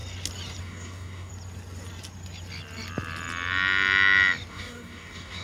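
A cow mooing once, a single long call about halfway through.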